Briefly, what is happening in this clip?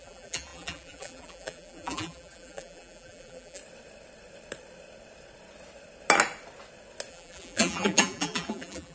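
Scattered clicks and knocks of a metal frying pan and utensils being handled on a stove.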